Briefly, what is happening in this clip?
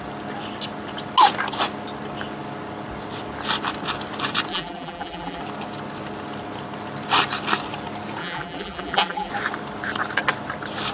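Close-up mukbang eating sounds: chopsticks clicking against a ceramic plate, with chewing of malatang noodles and crispy guobaorou.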